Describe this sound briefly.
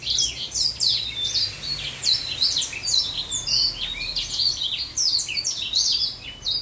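Young house finch singing a long, rapid warble of high notes with barely a pause.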